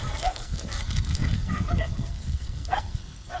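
Dogs barking repeatedly, many short barks following one another closely, over a steady low rumble.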